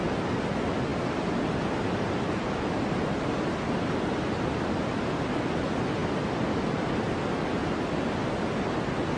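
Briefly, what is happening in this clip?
Steady white-noise sleep sound: an even, deep hiss weighted toward the low and middle range, with no changes, drops or separate sounds.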